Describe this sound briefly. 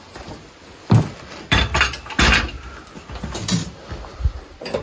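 Several sharp knocks and clatters as a thick wooden plank is set down and shifted on folding metal sawhorses.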